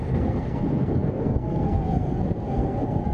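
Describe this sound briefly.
A go-kart's small engine running steadily under way, heard from the driver's seat.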